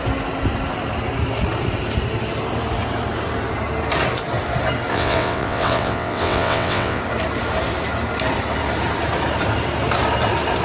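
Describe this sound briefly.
Diesel engine of a John Deere forestry machine running steadily.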